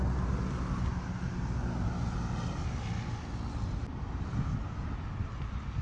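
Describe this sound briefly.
Road traffic passing close by, with a heavy vehicle's engine hum early on, under wind rumble on a bike-mounted action camera's microphone.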